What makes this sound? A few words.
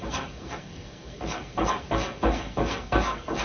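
pastel pencil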